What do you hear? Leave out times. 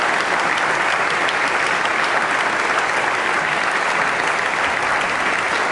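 The last held chord dies away.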